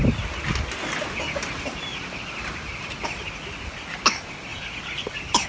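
A flock of chicks peeping together in a steady, dense chorus. A low rumble fills the first second, and two sharp clicks come about four and five and a half seconds in.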